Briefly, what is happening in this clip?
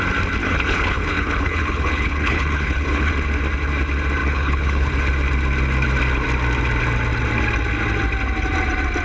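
Go-kart engine running steadily at racing speed, heard up close from the kart itself, with wind rushing on the microphone.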